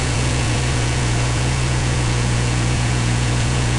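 Steady low electrical hum with constant hiss over it, the background noise of an old analog videotape recording.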